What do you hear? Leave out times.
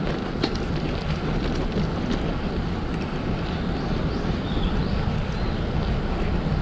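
Wind buffeting the microphone of a camera on a moving bicycle: a steady low rumble that swells in small gusts.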